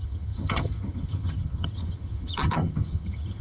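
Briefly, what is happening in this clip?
Scattered knocks and scrapes in a wooden boat's metal-lined fish hold.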